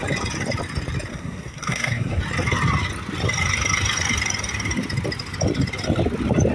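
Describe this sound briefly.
An Eicher diesel tractor engine works hard at full power, hauling a loaded trolley through loose sand. The load is heavy enough to lift the tractor's front wheels.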